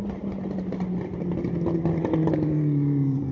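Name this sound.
vehicle engine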